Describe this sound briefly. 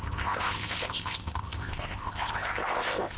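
Shallow river water sloshing and splashing close to a camera held at the surface.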